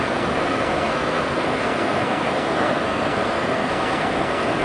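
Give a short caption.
Steady rushing airflow noise inside an MD-80 airliner's cockpit in descent, with a steady high whine running through it.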